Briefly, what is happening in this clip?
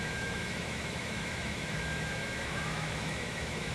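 Steady mechanical hum with a hiss over it, even in level throughout, with a low drone and a faint high whine.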